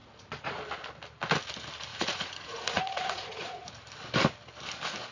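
Plastic bubble wrap and packaging rustling and crinkling as a boxed welding machine is unwrapped, with sharper crackles about one and a half seconds in and again near the end.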